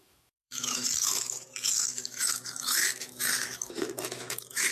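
Someone chewing crisp home-made deep-fried potato chips. A first crunch comes about a second in, then crunching chews roughly every half second. The loud, brittle crunch is the sign that the chips are fried crisp.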